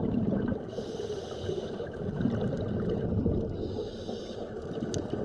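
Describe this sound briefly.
Scuba diver breathing through a regulator underwater.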